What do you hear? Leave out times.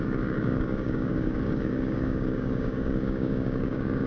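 Small-bore motorcycle engine running steadily at cruising speed, its pitch shifting only slightly with the throttle, over a low rumble of wind.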